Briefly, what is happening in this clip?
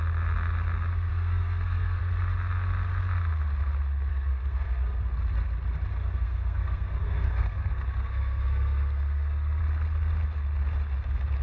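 Racing go-kart engine running hard through a lap, heard from a camera mounted on the kart, loud and continuous over a heavy low rumble. Its note swells and eases several times with the throttle.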